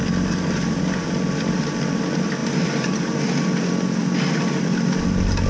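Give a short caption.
Greenworks Pro 80V two-stage electric snow blower running at a distance with a steady motor whine.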